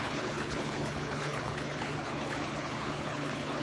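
Steady machine hum with a constant low drone under an even hiss, unchanging throughout.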